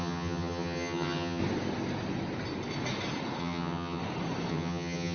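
Street traffic led by a loaded car-carrier truck driving past, its engine giving a steady low hum under continuous tyre and road noise.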